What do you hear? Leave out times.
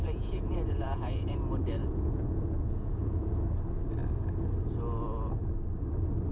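Steady low rumble of road and engine noise inside the cabin of a Proton X50 being driven, with a voice talking on and off over it.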